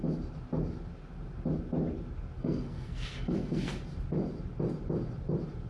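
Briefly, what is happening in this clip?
A stylus tapping and sliding on an interactive whiteboard as words are written, a string of short irregular taps over a steady low hum.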